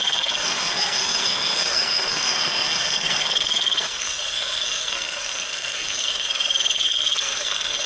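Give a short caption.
Crickets and other night insects chirping in repeated short, high trills over a steady high whine.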